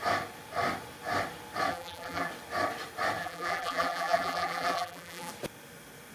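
Hand file stroking along the edge of a steel infill-plane side plate clamped in a vise, about two strokes a second, the plate ringing with each stroke; the strokes quicken and run together before stopping, and a single sharp click follows.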